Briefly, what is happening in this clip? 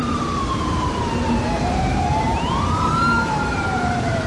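Several sirens wailing at once over a steady low rumble, their pitches sliding slowly down and up and crossing one another.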